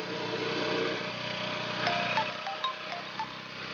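Background score: a low sustained drone with a few short, bell-like chime notes at different pitches in the second half.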